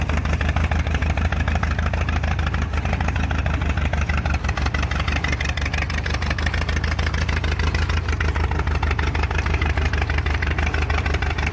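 1920 Cletrac Model W 12-20 crawler tractor's engine running steadily under way, with rapid, even exhaust pulses.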